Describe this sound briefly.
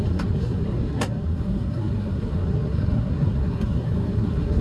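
Steady low rumble of cabin noise inside an Airbus A321 moving slowly on the apron, the air-conditioning and engine noise heard through the cabin.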